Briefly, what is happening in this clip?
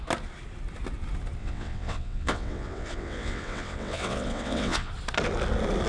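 Skateboard wheels rolling over an asphalt street, a steady rumble.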